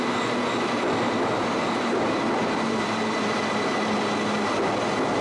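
JR 185 series electric train pulling into a station platform, its running noise blended into a steady, loud platform din.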